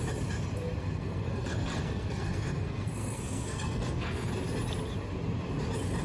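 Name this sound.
freight train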